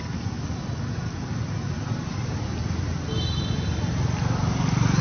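Steady low rumble of motor traffic, growing louder near the end as a vehicle approaches.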